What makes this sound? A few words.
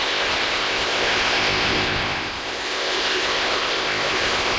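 noise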